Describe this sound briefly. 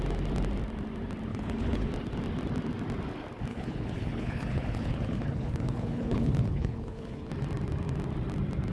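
Steady engine and road noise heard from inside a moving Tempo Traveller minibus in city traffic.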